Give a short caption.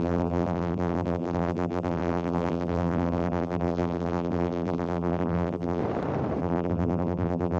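Wind buffeting the microphone over a motorcycle's engine and tyres running on a dirt and gravel road, a steady rush of noise.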